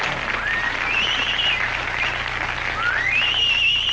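Studio audience applauding and laughing, with a couple of high-pitched calls rising above the clapping, the longer one near the end.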